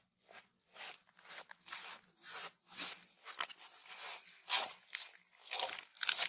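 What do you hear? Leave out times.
A hand mixing a wet spice marinade of curd, oil and masala powder in a stainless steel plate.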